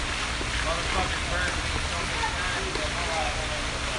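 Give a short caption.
Steady outdoor background hiss.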